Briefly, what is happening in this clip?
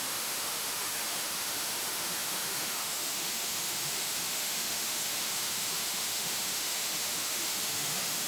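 Waterfall cascading down a rock face: a steady, unbroken rush of falling and splashing water.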